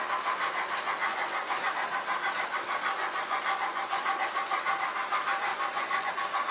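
Trix Express model freight train running along the track behind its BR 56 locomotive: a steady whirring of the electric motor and the rolling metal wheels, with a fast, even rhythmic clatter of about six beats a second.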